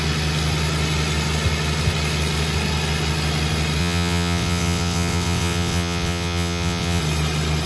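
Two diesel tractor engines, a John Deere 5050D and a New Holland 3630, running hard under full load in a tug-of-war pull, a steady low drone that holds one pitch.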